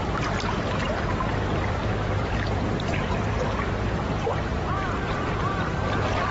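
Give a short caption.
Lakeside nature ambience: water lapping.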